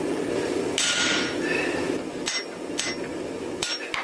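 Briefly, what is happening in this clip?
A handled hot-cut chisel is struck with a hammer, cutting a line into a glowing-hot steel block on the anvil.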